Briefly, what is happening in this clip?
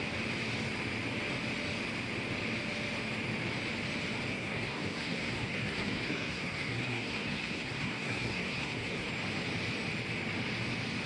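Heidelberg offset printing press running steadily while its coating unit applies UV/aqueous coating to the sheets: a continuous, even machine running noise with a strong high hiss.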